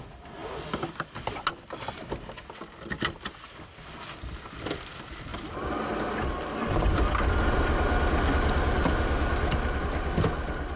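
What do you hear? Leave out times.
Car occupants settling in, with door thuds, clothing rustle and seatbelts being pulled and buckled.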